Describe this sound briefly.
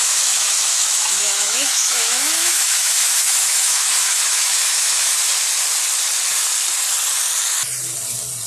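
Shredded cabbage, carrots and canned sardines in tomato sauce sizzling steadily in a hot wok as they sauté, with a few light clicks of the spatula.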